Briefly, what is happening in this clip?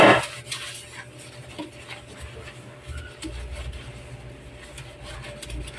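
Clear plastic water-purifier filter housings handled and scrubbed in a stainless-steel sink. There are a few sharp knocks and clatters.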